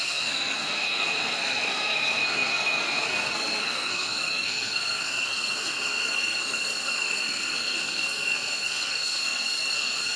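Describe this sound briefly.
F-15J fighter's Pratt & Whitney F100 turbofan engines running at ground idle, a steady high-pitched jet whine over a rushing hiss.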